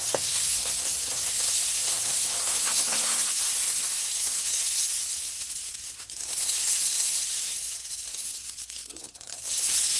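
Gravel pouring off a pickup's tailgate as a hand-cranked cargo unloader drags the load back: a steady rushing hiss of stones sliding and spilling, easing briefly about six seconds in and again near nine seconds.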